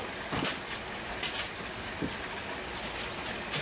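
Cardboard LEGO set boxes being handled and set down: a few short knocks and rustles over a steady background noise.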